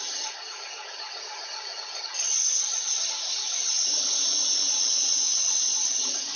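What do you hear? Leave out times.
Van Norman Perfecto 777S boring bar running under automatic feed, cutting a cylinder bore in a cast-iron 454 big-block Chevy block, with a steady machine hum.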